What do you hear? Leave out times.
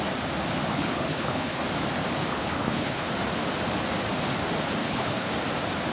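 Whitewater river rapid rushing steadily, an even hiss of churning water pouring through a standing wave.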